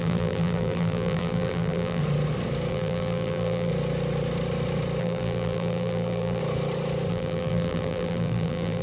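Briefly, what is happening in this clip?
Remote-controlled snowblower's small gasoline engine running steadily under load as the machine drives through hard, wet plowed snow.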